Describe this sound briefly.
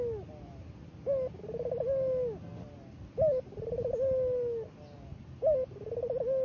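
A male domestic ringneck dove (Barbary dove, "puter lokal") cooing over and over.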